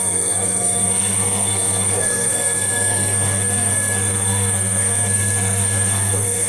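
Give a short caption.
2.2 kW water-cooled CNC spindle running with a steady high whine over a lower hum while a 0.8 mm end mill engraves copper-clad PCB board in a light cut, which is pretty quiet for a CNC router.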